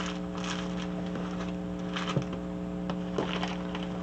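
Light rustling and a few small clicks as craft supplies are handled, over a steady electrical hum; the sharpest click comes about three and a half seconds in.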